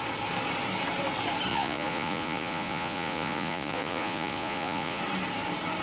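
Sawmill machinery running steadily: an engine-like drone with a constant whine over a dense noise.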